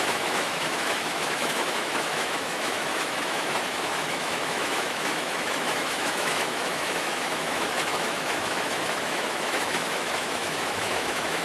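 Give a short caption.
Steady hiss of heavy rain.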